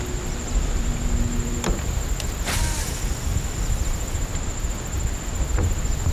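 Low rumble of wind and water around a small aluminium fishing boat. A faint hum stops with a click about two seconds in, a brief swish follows about a second later, and a few small clicks come near the end.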